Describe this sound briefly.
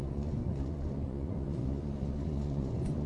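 Driving noise heard inside the cabin of a Mercedes-Benz E320 (W210): a steady low rumble of engine and tyres.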